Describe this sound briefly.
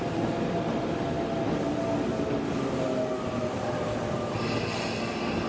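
A Tokyo Metro Hibiya Line train moving at a station platform: a steady rumble of wheels on rail with a low motor whine that shifts slowly in pitch.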